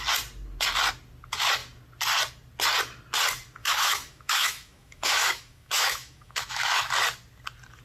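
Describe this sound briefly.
Two wire-bristled pet slicker brushes hand-carding Samoyed fur, one brush stroked across the other so the bristles rake through the fibres.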